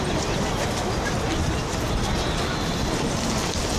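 Steady outdoor background noise with faint voices of distant people mixed in.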